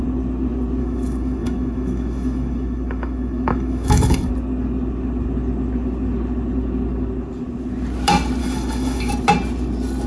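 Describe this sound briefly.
Ingredients tipped from a plate into a stainless-steel pressure cooker over a steady low background hum. There are a few scattered clinks and knocks of the plate and pieces against the steel pot.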